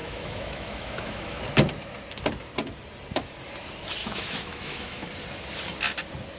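Clunks and knocks from a Scania truck's cab door being opened and someone climbing into the cab. The loudest is a sharp knock about one and a half seconds in, followed by a quick run of smaller clicks and a few more later, over a low steady rumble.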